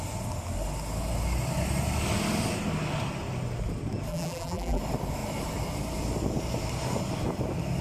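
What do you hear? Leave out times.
A vintage bus's engine runs as the bus pulls away from standstill and drives on, heard from inside the bus with road noise.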